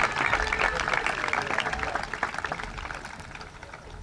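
Audience applauding a graduate, the claps thinning out and fading away toward the end.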